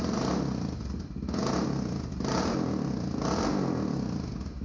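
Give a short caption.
Honda XR650L's air-cooled single-cylinder four-stroke running through a Big Gun EVO R slip-on exhaust with its spark arrestor removed. It is revved in four quick throttle blips.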